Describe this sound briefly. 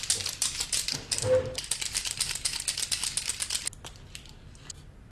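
Art supplies being handled.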